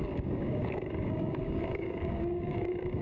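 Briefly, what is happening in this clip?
Riding noise from a bicycle-mounted camera moving at speed.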